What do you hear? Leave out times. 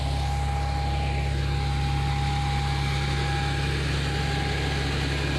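Fire truck engine running at a steady speed to drive its pump, with a steady high whine over the low engine hum.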